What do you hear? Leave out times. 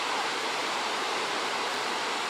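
Steady rush of the Salto Grande waterfall on the Paine River, falling water and spray.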